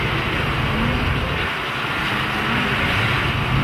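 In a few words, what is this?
snowmobile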